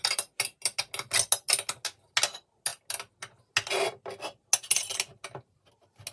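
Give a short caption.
Irregular metallic clicks, knocks and scrapes of a socket and hex key being turned and repositioned against a cast-aluminium throttle body, as a makeshift puller draws out a throttle shaft bearing.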